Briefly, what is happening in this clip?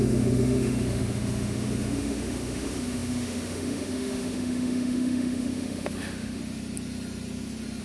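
Porsche 968's 3.0-litre four-cylinder engine starting from cold.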